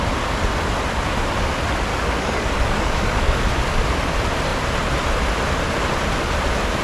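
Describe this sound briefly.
Steady rush of the river Gacka's water near its source, flowing fast over falls or rapids.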